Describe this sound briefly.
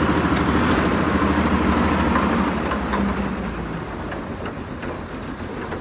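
Wheel loader's diesel engine running hard while it works, its pitch rising and falling with the throttle.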